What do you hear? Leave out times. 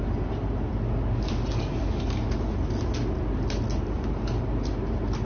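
Double-sided mounting tape being unrolled and handled: scattered short crackles and clicks, over a steady low hum.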